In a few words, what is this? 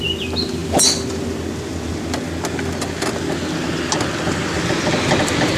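birds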